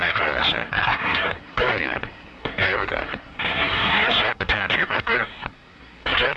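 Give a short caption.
Speech over an altitude-chamber intercom, thin and crackly and hard to make out, broken by frequent clicks.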